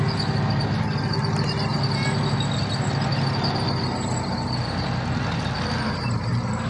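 FV432 armoured personnel carrier driving past, its engine running with a steady low drone and its steel tracks rattling over the dirt.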